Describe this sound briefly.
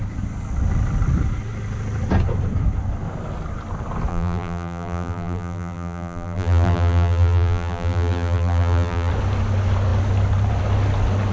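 Yamaha outboard motor running as the boat gets under way, with wind and water rushing past.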